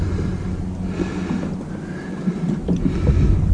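Steady low wind rumble on the microphone, with a few faint clicks about two and a half seconds in.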